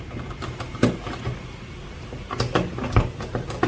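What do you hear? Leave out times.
Scattered light clicks and taps as small screws are undone with a screwdriver and a small circuit board is worked loose inside a plastic radio-control transmitter case.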